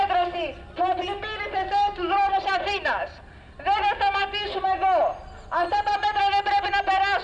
Athens. Call for protest - Platia Syntagmatos. 06.05.2010